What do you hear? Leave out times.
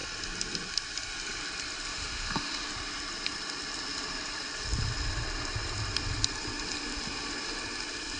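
Underwater ambience picked up by a submerged camera.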